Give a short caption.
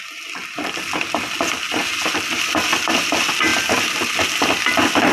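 Sliced shallots and crushed ginger-garlic paste sizzling as they fry in a metal pot, stirred with a wooden spatula that scrapes and knocks against the pot.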